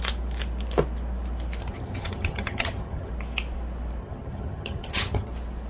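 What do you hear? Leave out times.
G7 instant coffee sachets being torn open and handled: scattered short crinkles and ticks of the packet wrappers, over a steady low hum.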